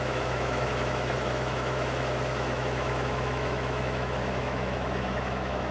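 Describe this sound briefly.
Tractor engine idling steadily.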